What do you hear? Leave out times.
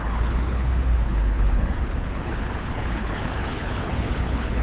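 Street traffic.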